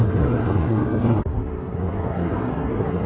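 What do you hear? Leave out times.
Steady, loud road traffic noise from a busy road.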